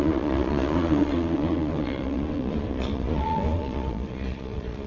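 Subway train heard from inside the car as it slows into a station: a deep rumble under a motor whine that falls slowly in pitch over the first two or three seconds. A brief high squeal comes about three and a half seconds in.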